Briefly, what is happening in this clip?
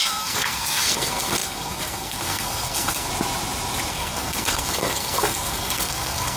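Camping gear being handled: a run of irregular short rustling scrapes with a few light knocks.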